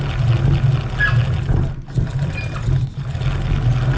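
Kayak pedal drive spun by hand, its propeller and gears turning with a steady low hum, a few knocks and short squeaks. The squeaking comes from worn bearings that need replacing.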